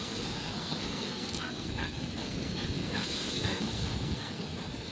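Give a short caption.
Waves breaking on a shingle beach, with wind rumbling on the microphone, a steady noisy wash.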